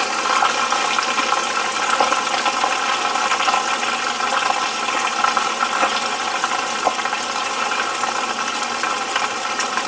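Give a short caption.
Chicken pieces deep-frying in oil in a small frying pan: a steady, dense sizzle with many small crackling pops.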